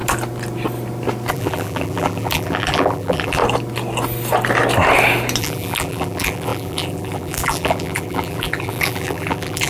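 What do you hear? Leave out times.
Close-miked chewing of white whelk (sea snail) meat, with many small wet clicks from the mouth.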